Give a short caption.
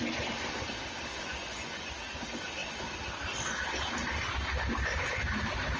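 Rajdhani Express coaches rushing past at speed behind a diesel locomotive.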